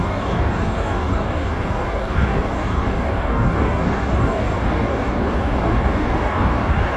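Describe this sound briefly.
Jet airliner engines growing steadily louder to a loud, rushing peak.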